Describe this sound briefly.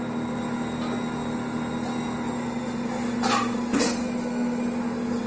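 Ankarsrum mixer running with a steady motor hum as its turning bowl kneads dough against the dough hook and scraper.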